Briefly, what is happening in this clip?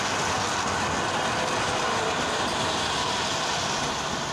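Manchester Metrolink M5000 tram (Bombardier Flexity Swift) passing close by on street track.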